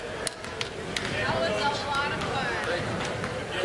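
Children's voices chattering and calling out in a gymnasium, with several basketball bounces on the hardwood floor in the first second or so.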